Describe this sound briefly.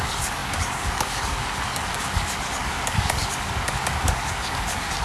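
Stylus tapping and scratching on a tablet screen while handwriting, heard as a string of faint, light clicks over a low background rumble.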